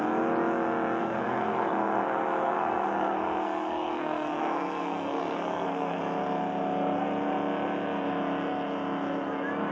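Ski-racing powerboat engine revving up sharply, then holding a steady, loud drone whose pitch sinks slightly about halfway through.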